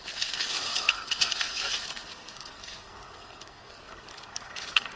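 A hooked weakfish splashing and thrashing at the water's surface beside a kayak, with a burst of splashing in the first couple of seconds, then gentler water sounds as it is scooped into a landing net. A single sharp click near the end.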